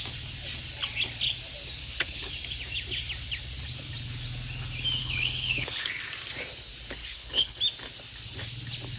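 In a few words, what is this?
insects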